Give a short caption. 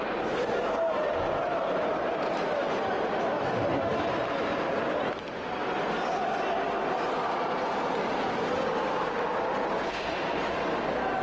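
Steady ice-rink ambience of a hockey game in play: crowd murmur and indistinct voices over the noise of play on the ice.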